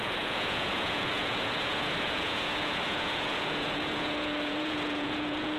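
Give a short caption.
Loud wind rushing over the microphone of a camera riding on a Multiplex Mentor electric RC plane in flight. Under it, the whine of the plane's electric motor and propeller, its pitch rising and falling as the throttle changes.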